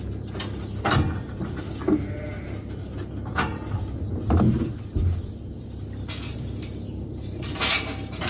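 Young dairy calves in their hutch pens, giving a few short bleat-like calls, with several sharp knocks and rattles of the galvanised metal pen gates among them.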